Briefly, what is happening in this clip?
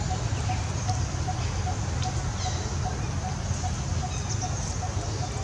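Outdoor background.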